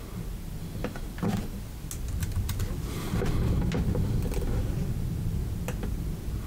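Scattered clicks and taps of a computer keyboard and mouse, about a dozen, most of them bunched between one and four seconds in, with a couple more near the end.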